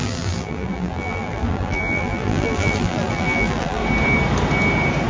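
A vehicle warning beeper sounding a run of short high beeps, starting about half a second in, over the low steady rumble of bus engines running in the terminal's bus bay.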